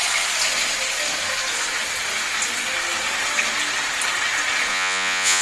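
Masala-coated fish steaks sizzling and crackling in hot oil, a steady dense hiss. Near the end another piece is lowered in and the sizzle swells again.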